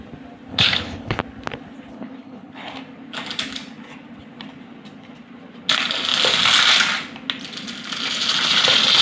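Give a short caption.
Toy RC car's small geared DC motors running in short raspy bursts as the remote's buttons are pressed, driving the car back and forth across a wooden floor.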